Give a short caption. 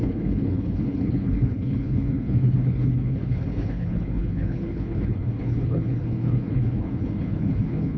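Cabin noise of a Boeing 737-800 rolling out on the runway after touchdown: a loud rumble of its CFM56 engines and the rolling aircraft.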